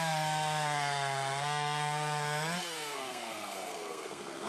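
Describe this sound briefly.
Ported Stihl 031 AV two-stroke chainsaw bucking a log into rounds.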